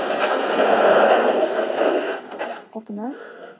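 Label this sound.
breathing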